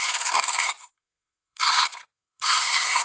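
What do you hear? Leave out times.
Small electric gear motor and drivetrain of a toy tractor model running with a harsh, high-pitched grinding whine as it hauls two loaded trailers.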